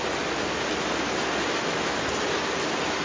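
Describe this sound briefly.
Steady rain falling: an even, unbroken hiss of water.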